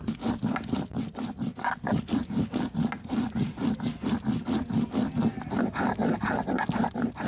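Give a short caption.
Stone roller grinding dried red chillies on a flat grinding stone (shil-nora): a single knock.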